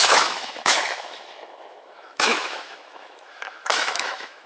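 Shotgun fired four times at ducks in flight, the first two shots close together and the first the loudest, each trailing off in a long rolling echo.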